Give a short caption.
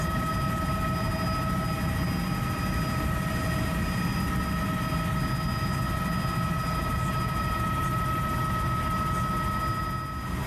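Bell 206 JetRanger helicopter heard from inside the cabin in cruise flight: a steady low rotor and engine drone under the high, even whine of its Allison 250 turboshaft.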